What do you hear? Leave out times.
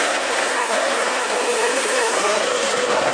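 Supercharged Top Doorslammer drag-racing engines at full throttle as the cars launch and run down the strip, loud and steady.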